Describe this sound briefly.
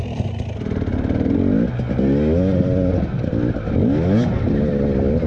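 Enduro dirt bike engine revved in short repeated bursts, its pitch climbing and dropping with each blip, as the bike works on a steep snowy slope.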